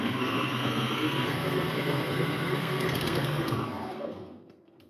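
Electric stand mixer running, its wire balloon whisk whipping eggs and sugar for sponge cake batter in a steel bowl. It runs steadily, then is switched off about four seconds in, its pitch falling as the motor winds down.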